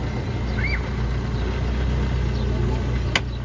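Steady low outdoor background rumble, with a short chirp about half a second in and a single sharp click near the end.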